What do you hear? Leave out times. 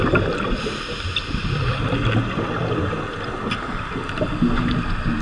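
A scuba diver breathing through a regulator, heard underwater.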